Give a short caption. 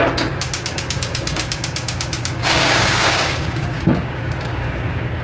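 Kitchen handling sounds.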